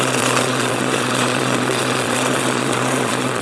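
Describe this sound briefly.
Powersmart 26-inch 80-volt cordless self-propelled lawn mower running, its twin blades spinning with a steady hum as it cuts grass and vacuums leaves into its bag.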